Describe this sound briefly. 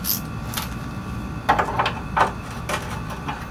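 Scattered light clicks and knocks of hand tools and metal parts being handled while the small tow-hook brackets are unbolted from under the car.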